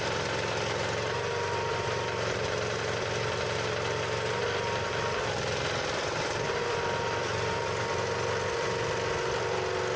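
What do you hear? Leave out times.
Single-cylinder 13-horsepower Honda engine running a log splitter's two-stage hydraulic pump, its pitch shifting several times as it labors a little while the hydraulic log lifter and blade lifter move up and down. The load comes from oil being forced through 1/16-inch orifices in the lines, not from any binding.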